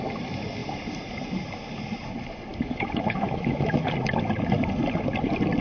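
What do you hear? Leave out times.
Scuba diver's exhaled bubbles gurgling from the regulator, muffled through the camera's waterproof housing.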